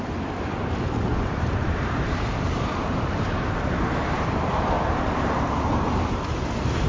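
Twin turboprop engines of a Bombardier CL-215T/415 water bomber droning as it passes low overhead, swelling about halfway through, with wind rumbling on the microphone.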